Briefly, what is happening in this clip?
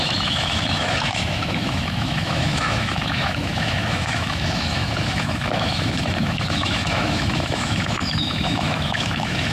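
A herd of wild boar feeding.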